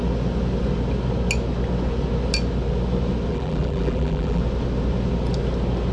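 Steady low room hum, with two light, sharp glass clicks about a second and a half and two seconds in as a glass root beer bottle is drunk from, and a fainter click near the end.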